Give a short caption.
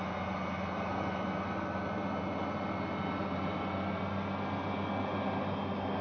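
Steady mechanical hum of a running engine or motor, holding one unchanging pitch.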